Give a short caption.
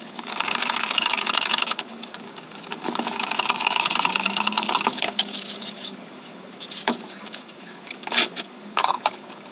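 Bench handling noises: a stiff, gritty sheet rustling and scraping as it is bent and pressed onto the wooden bird-house roof, with scattered sharp clicks and knocks of tools and parts set down on the bench.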